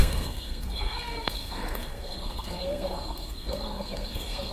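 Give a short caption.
Budgerigars at a seed feeder.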